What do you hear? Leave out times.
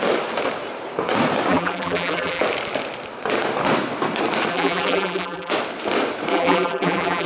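Fireworks display: a dense, unbroken run of overlapping bangs and crackling pops.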